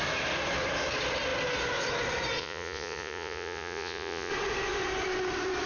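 An 81-71 metro car running through a tunnel, heard from inside the car: a steady rumble of wheels and running gear, with the traction drive's whine sliding steadily down in pitch as the train slows.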